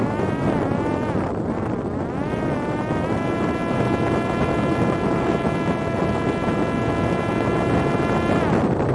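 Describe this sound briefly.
Parrot Disco drone's electric motor and rear pusher propeller whining in flight, its pitch rising and falling with the throttle.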